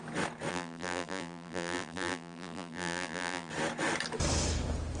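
Dark fur and fabric of a mink vest being rubbed and slid over a sewing-machine table as it is positioned under the presser foot: a string of short, irregular rustling and scraping strokes. A low steady hum comes in near the end.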